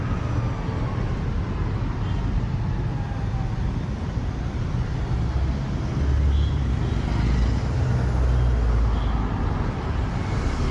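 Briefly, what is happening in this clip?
Street traffic.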